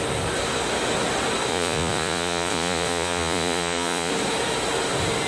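TIG welding arc on 3 mm steel plate, a steady hiss with a faint hum.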